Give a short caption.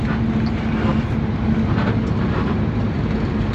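Intercity bus running along the road, heard from inside the cabin: a steady engine hum under road noise.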